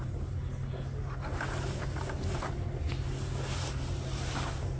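Cardboard-backed Hot Wheels blister packs being flipped through on a metal display peg, with a few faint rustles and clicks, over a steady low hum.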